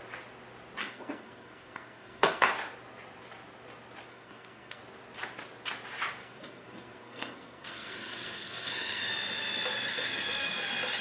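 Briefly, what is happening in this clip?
Wooden whirligig parts and small metal hardware being handled, with scattered clicks, clinks and knocks.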